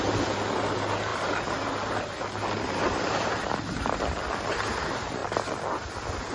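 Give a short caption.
Skis sliding over groomed snow on a downhill run, a steady scraping hiss with a low rumble of wind on the microphone.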